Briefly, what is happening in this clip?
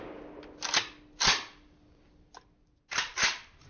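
Rifle fire from a milled AK rifle in 7.62×39.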